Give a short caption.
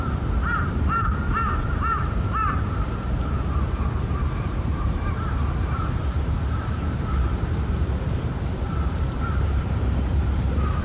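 Crow cawing.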